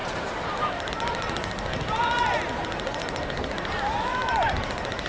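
A few distant drawn-out shouts from players on the pitch, one about two seconds in and another about four seconds in, over the steady low murmur of a stadium crowd.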